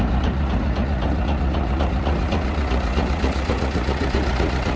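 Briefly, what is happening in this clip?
Mitsubishi Canter 3.3 turbo-diesel engine idling steadily.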